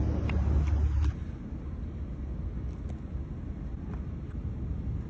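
Steady low rumble of vehicles and traffic. A heavier low rumble in the first second or so cuts off suddenly, and a few faint clicks come through.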